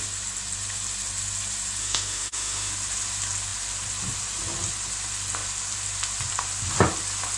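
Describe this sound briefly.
Chopped onions frying in olive oil and butter in a pan on full heat, a steady sizzle.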